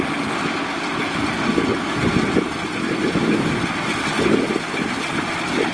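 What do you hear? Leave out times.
Maxxi Bimo 102L rice combine harvester running while harvesting, its engine and threshing machinery making a steady, continuous mechanical noise.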